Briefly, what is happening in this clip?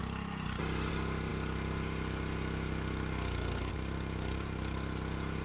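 Honda gas engine on a hydraulic log splitter running steadily.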